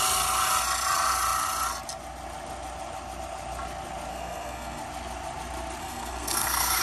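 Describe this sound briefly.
Benchtop disc sander running with a steady motor hum while a wooden lure blank is pressed against the spinning sanding disc.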